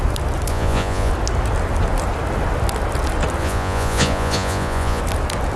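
Wood fire burning in a small folding metal twig stove as the flames catch and flare up: many sharp crackles and pops, one louder snap about four seconds in, over a steady low rumble.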